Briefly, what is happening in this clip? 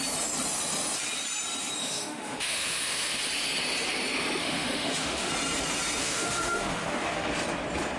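Express passenger train hauled by a WAP-4 electric locomotive running along the track.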